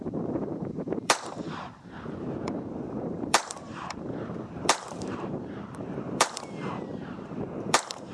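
Handgun fired five times at a steady pace, the shots one to two seconds apart, each crack ringing out briefly after it.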